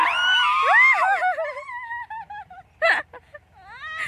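A woman shrieking and squealing in fright, her pitch swooping up and down through the first two seconds, then a short sharp cry about three seconds in.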